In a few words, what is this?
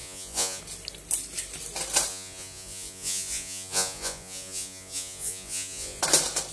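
kitchen utensils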